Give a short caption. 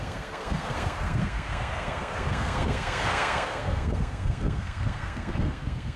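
Small waves washing up and draining back on a sandy shore.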